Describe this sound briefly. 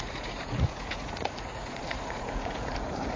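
Bicycle tyres rolling over a gravel trail, a steady crunching crackle with a low rumble underneath.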